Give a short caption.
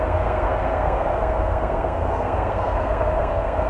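A Class 66 diesel locomotive (two-stroke EMD V12) hauling a railhead treatment train approaches in the distance: a steady low rumble with a steady whine over it.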